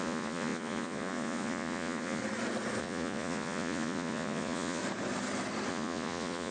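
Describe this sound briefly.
Tanks driving past on a dirt track, their big diesel engines running steadily under load.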